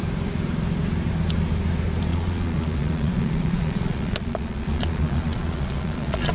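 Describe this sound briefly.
A steady, high-pitched insect chorus, like crickets, over a low steady hum, with a few faint clicks.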